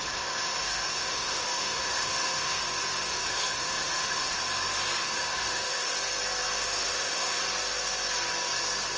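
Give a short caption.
Electric power tool running steadily, polishing the steel tools of a Victorinox Swiss Army knife.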